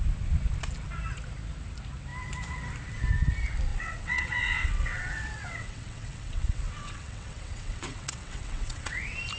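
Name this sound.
rooster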